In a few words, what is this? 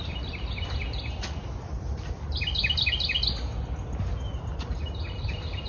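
bird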